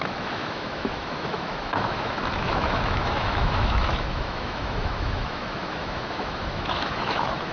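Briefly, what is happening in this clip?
Hands handling camp gear and food packaging: scattered small clicks and light knocks, and several bursts of rustling.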